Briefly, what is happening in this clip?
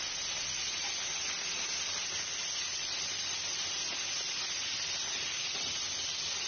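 Rohu fish pieces sizzling steadily in hot oil in a nonstick frying pan. A few faint taps and scrapes come from a metal slotted spatula turning the fish.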